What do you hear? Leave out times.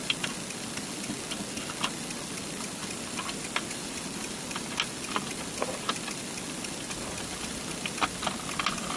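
Scattered sharp plastic clicks and taps from handling a Mercedes W211 mirror housing and its glass backing.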